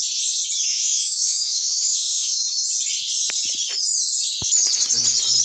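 Dense, continuous high-pitched chirping and twittering of many small birds, with a couple of faint clicks in the second half.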